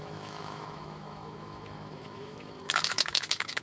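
A steady low hum, then about three seconds in an aerosol spray can of epoxy primer being shaken, its mixing ball rattling rapidly.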